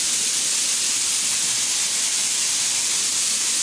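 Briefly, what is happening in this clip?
Steady, even rush of a waterfall pouring into a stream pool.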